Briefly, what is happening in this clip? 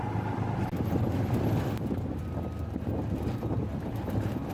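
Auto-rickshaw riding: its small engine running steadily under a low rumble of road and wind noise.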